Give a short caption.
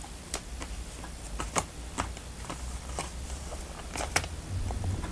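Kittens' claws scratching and scrabbling on a corrugated cardboard scratching board, heard as scattered sharp clicks and light scrapes.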